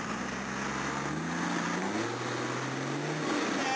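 Toyota Land Cruiser 80's engine working under load on a steep muddy climb, revving up twice, about a second in and again about two seconds in, then easing off.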